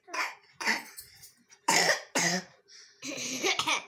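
A person coughing: a run of about five short coughs, the last a little longer.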